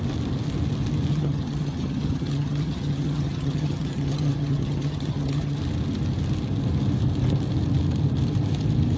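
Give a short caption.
Steady rumble of a car driving on wet roads, heard from inside the cabin: engine and tyre noise with a light hiss of rain and spray.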